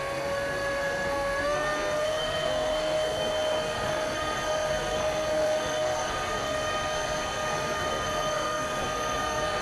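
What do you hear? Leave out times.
Electric ducted fan of a foam RC F-16D model jet, heard from its onboard cockpit camera in flight, whining steadily over a rush of air.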